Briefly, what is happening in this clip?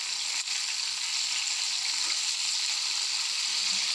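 Flour-coated chicken pieces deep-frying in hot oil in a kadai: a steady, even sizzle.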